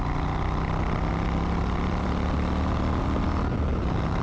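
Harley-Davidson Low Rider S's Milwaukee-Eight 114 V-twin running hard as the motorcycle accelerates toward triple-digit speed. The loud exhaust is mixed with a heavy rush of wind.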